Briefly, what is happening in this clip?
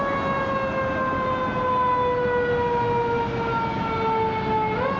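Fire engine's siren wailing as the truck drives past.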